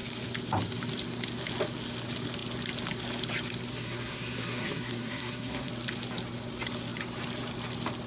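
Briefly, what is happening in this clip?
N scale model freight cars rolling along the track, their wheels giving a scattered patter of small clicks and ticks.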